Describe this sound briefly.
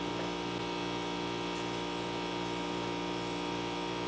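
Steady electrical hum made of several even tones, with a faint regular pulsing low down.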